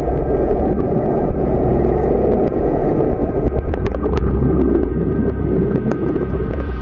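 Muffled rushing and churning of river water heard underwater, with a few sharp clicks and pops of bubbles about three and a half to four and a half seconds in and once more near the end.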